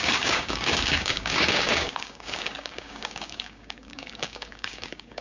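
Thin plastic bread bags crinkling and rustling as a hand rummages through them and lifts out a loaf. The crinkling is loud and dense for about the first two seconds, then thins to a few fainter crackles.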